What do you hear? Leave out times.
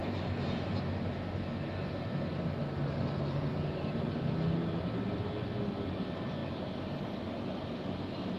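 Road traffic crossing a steel truss bridge, heard as a steady low rumble and hum of engines and tyres.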